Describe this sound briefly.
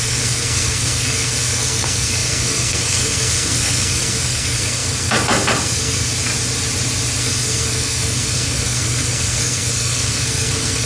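Minced pork, onion and tomato sizzling in a nonstick pan while being stirred and turned with a wooden spatula.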